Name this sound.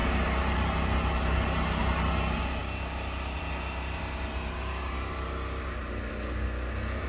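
motor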